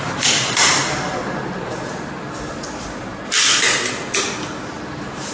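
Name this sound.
clack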